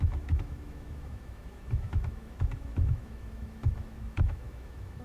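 Typing on a computer keyboard: irregular keystrokes in small runs with short pauses between them, one louder keystroke near the end.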